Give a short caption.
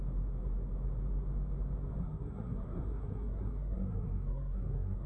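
Car driving at steady speed, heard from inside the cabin: a steady low rumble of engine and road noise.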